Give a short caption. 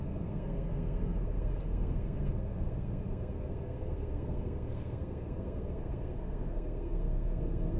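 A truck engine running steadily with a low rumble, heard from inside the cab while the truck is maneuvered at a loading dock.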